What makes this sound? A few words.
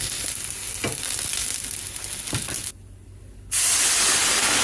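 frying food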